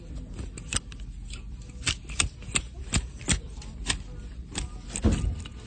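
Clothes hangers clicking and scraping along a metal rack rail as shirts are pushed aside one at a time: irregular sharp clicks, with the loudest cluster near the end.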